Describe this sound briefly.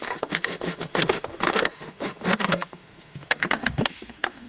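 Thin plastic water bottle crackling and crunching as a blade cuts and pries into it: a dense, irregular run of sharp crackles.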